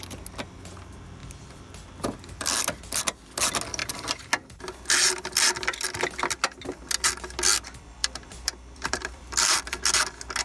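A socket ratchet clicking in irregular runs as it loosens a seat belt anchor bolt, with metal tool clinks, over a steady low rumble.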